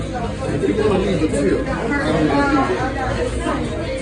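Indistinct chatter: several people talking at once, none of it clear words.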